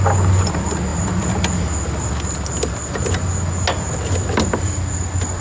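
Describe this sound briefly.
A few scattered light metallic clicks and taps of a hand tool tightening the bolt on a power steering pump, with low handling rumble and a steady high-pitched whine throughout.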